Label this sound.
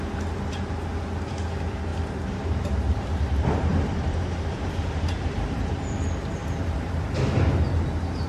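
mechanical hum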